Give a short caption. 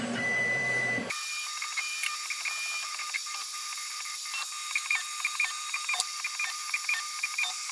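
Ender 3 3D printer's stepper motors whining as the print head travels.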